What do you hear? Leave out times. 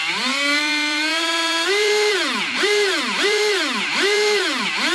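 A 10.5-turn Leopard Hobby brushless motor spinning its pinion and spur gear, driven by a NOSRAM Matrix Power Reverse speed controller.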